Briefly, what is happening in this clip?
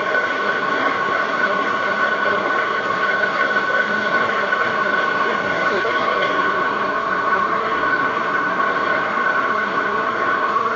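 Metal lathe running steadily with a steady whine while cutting aluminum stock.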